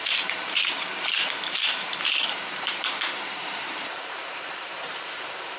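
Hand-twisted pepper mill grinding black pepper in about five quick grinding bursts, then a few short clicks.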